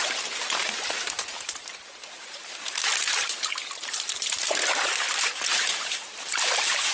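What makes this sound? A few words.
wading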